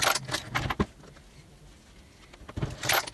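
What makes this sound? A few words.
brass cases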